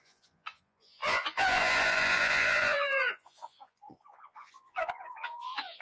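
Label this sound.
rooster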